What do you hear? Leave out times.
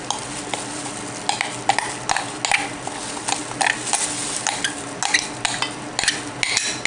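Metal spoon scraping thick chili seasoning paste out of a bowl and onto cubed radish, in irregular scrapes and taps with a few short ringing clinks against the bowl.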